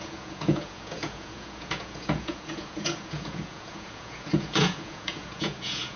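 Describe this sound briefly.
Light plastic clicks and rubbing from a Hama 75 tripod's pan-tilt head as it is handled and adjusted.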